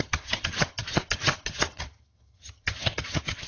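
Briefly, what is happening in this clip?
A small deck of cards being shuffled by hand, a rapid run of flicking, slapping card sounds.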